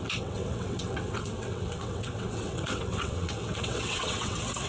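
Raw oysters dropped from a plastic bag into a saucepan of water: a series of small plops and splashes, busiest about four seconds in.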